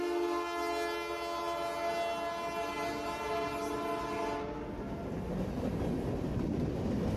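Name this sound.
train horn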